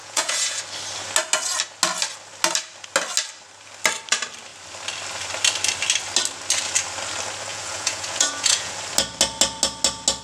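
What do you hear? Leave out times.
A metal spoon scraping and knocking against the biriyani pot as the remaining cooked rice is spooned over the chicken layer: irregular clicks and taps.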